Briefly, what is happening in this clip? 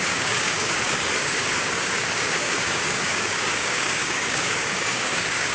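Fast floodwater rushing and churning through a shallow stream, a steady unbroken water noise.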